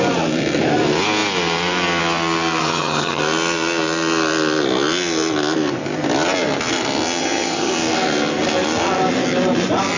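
Several modified underbone motorcycles racing on a motocross track, their engines revving up and down repeatedly as the riders throttle and shift, the engine notes overlapping.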